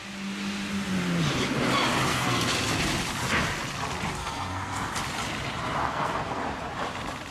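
Rally Toyota HiAce van's engine running, its pitch dropping about a second in, then the rushing noise of its tyres sliding across the wet surface and throwing spray for several seconds as the van drifts through the turn.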